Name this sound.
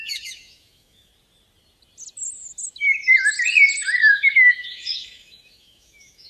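bird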